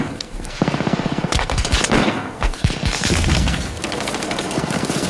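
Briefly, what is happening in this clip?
Gunfire in a battle: scattered single shots and bursts of automatic fire.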